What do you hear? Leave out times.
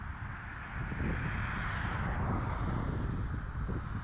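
Outdoor street traffic noise with wind rumbling on the microphone.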